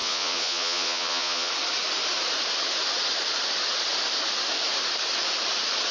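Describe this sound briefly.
Small cascade on a mountain trout stream pouring into a plunge pool: a steady, even rushing of water.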